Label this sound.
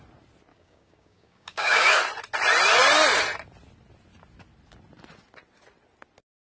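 chainsaw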